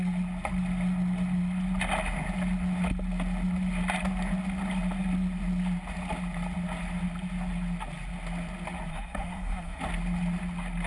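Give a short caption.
Chrysler Musketeer catamaran hull cutting through choppy lake water at speed: a constant rush of water and spray with wind on the microphone, broken by several sharper splashes as waves slap the hull. A steady low hum runs underneath.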